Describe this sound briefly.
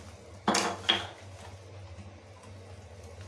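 Steel dishes, lids and utensils clattering and clinking as they are lifted out of a cluttered stainless-steel kitchen sink and set down, in irregular clusters of knocks.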